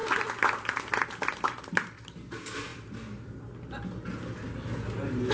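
Audience applauding, dense clapping that dies away about one and a half seconds in, leaving low voices in the hall.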